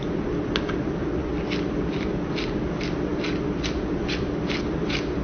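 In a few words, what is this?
screwdriver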